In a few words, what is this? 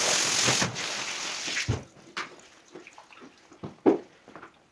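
running water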